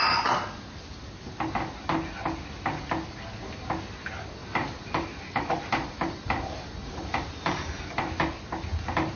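A utensil tapping and scraping against a metal pan while stirring a liquid, in light, irregular clicks about two a second, with one louder clatter at the very start.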